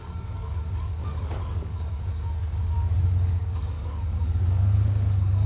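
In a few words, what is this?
engine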